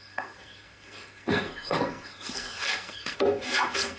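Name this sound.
hand plane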